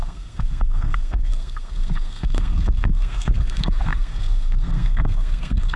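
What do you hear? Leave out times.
Wind rumbling and buffeting on an action camera's microphone aboard a moving sea kayak, with irregular splashing of water against the boat.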